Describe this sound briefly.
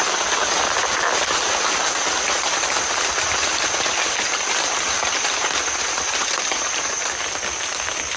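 Steady high-pitched drone of insects.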